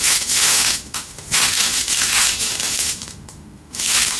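Clear plastic bag crinkling and rustling in irregular bursts as a small wallet is worked out of it, with a short pause shortly before the end.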